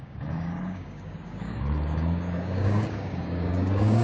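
Off-road 4x4 truck's engine revving hard under load on a steep dirt climb, its note rising and getting louder over the last few seconds. Near the end, at the loudest point, there is a rush of noise from the tyres spinning and throwing soil.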